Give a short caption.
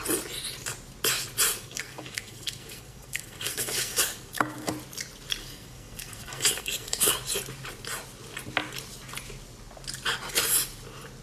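Close-up wet chewing, biting and lip-smacking of a person eating braised pig's trotters, tearing the soft skin and meat off the bone. The smacks come in irregular clusters over a low steady hum.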